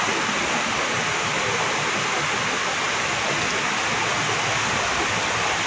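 Heavy monsoon rain falling steadily, an even hiss with no thunder or other breaks.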